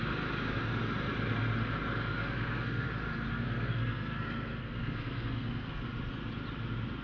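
Steady low rumble with a droning hum, like a distant motor.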